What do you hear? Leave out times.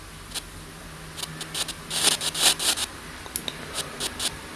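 Handheld radio-sweep spirit box (ANC-Mini) running: a low hiss broken by short, irregular crackles and bursts of static as it sweeps through stations.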